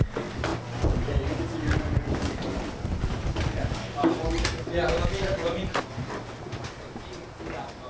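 Handheld camera jostled while being carried at a walk: irregular low thumps and rustling of handling and footsteps, with voices in the background.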